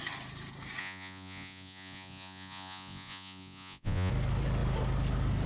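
Engine of a cargo motor tricycle towing a wheeled hay rake, running faintly with light clattering. After a sudden cut about three and a half seconds in it is loud and close, a steady low hum.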